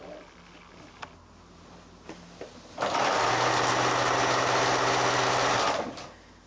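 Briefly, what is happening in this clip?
Electric sewing machine stitching a seam through pieced quilt fabric.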